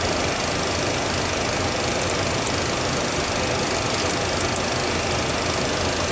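Steady, loud hum of Boeing 737 Classic cockpit background noise, with a few faint clicks of keys being pressed on the flight management computer's keypad.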